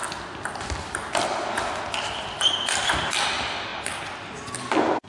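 Celluloid table tennis ball clicking off rubber bats and the table: sharp, irregular ticks several times a second.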